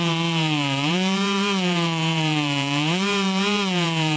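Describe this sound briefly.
Two-stroke chainsaw cutting into an oak stump at full throttle.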